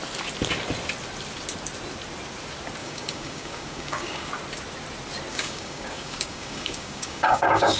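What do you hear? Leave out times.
Cooking sounds.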